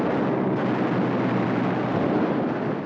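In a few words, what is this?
fighter plane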